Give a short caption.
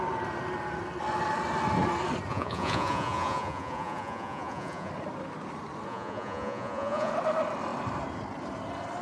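Electric dirt bike's motor whining, rising in pitch as it picks up speed and falling as it slows.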